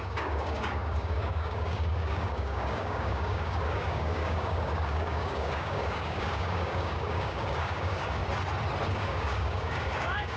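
Big Thunder Mountain Railroad mine-train roller coaster running along its track, heard from aboard: a steady low rumble with the clatter of the wheels.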